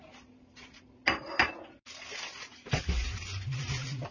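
Cookware and utensils clanking: two sharp metal clanks a little over a second in, then a stretch of busy clattering and rustling as a pot is handled.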